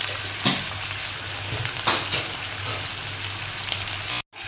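Water-based tempering of oil, mustard seeds, curry leaves and green chillies boiling and sizzling in a nonstick kadhai as the added salt and sugar dissolve, with two sharp knocks about a second and a half apart. The sound drops out for a moment near the end.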